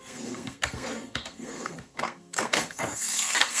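Sheet of scrapbook paper being scored and handled on a paper trimmer's scoring board: faint scraping and rustling with a few light clicks, as fold lines are scored 1 cm from the edges.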